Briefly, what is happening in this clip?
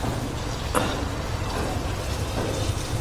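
Barnyard millet (bhagar) sizzling and bubbling in a nonstick pan as hot water is added and stirred in with a silicone spatula. The sizzle is steady, with a few light clicks of the spatula against the pan.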